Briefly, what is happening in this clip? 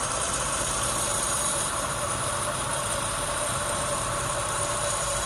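Wood lathe running steadily while a hand-held chisel cuts a spinning palm-wood blank, a rasping scrape of the tool on the wood.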